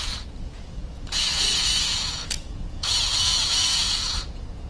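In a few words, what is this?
electric screwdriver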